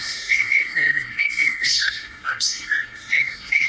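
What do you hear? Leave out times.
Cockatiel singing: a continuous warbling run of short whistled notes, broken often by sharper, louder chirps.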